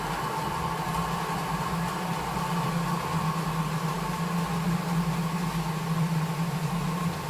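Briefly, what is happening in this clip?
Electric centrifugal spinner running steadily, whirling a basket of fried jackfruit chips to throw off the oil.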